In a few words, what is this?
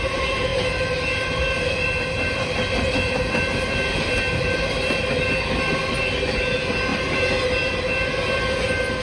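freight train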